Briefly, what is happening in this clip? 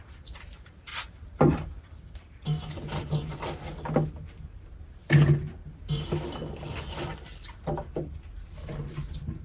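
Knotted taro leaf bundles and stem pieces being handled and placed in a clay pot: soft knocks, rustles and crunches.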